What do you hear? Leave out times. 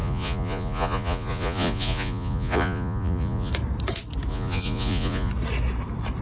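Paper and card packaging of new brake pads being handled and torn open: rustling and tearing with a few short sharp clicks.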